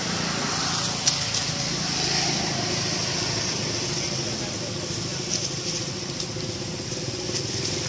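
A motor vehicle's engine running steadily, a low even hum.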